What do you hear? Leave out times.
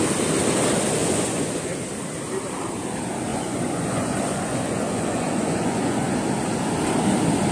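Ocean surf: small waves breaking and foaming up the wet sand in a steady rush.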